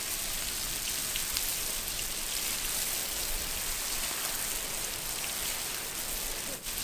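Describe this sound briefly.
Boorsok dough pieces frying in hot oil.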